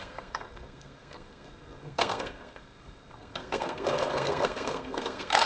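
Bernina sewing machine stitching through the layers of a vinyl project bag, starting up about three and a half seconds in and running slowly, after a few clicks and a brief rustle as the work is positioned under the foot.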